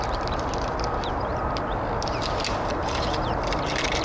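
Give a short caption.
Outdoor field ambience: a steady low background hum.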